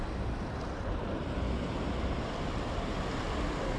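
Steady low rush of wind buffeting the microphone while riding a road bike, with no distinct events.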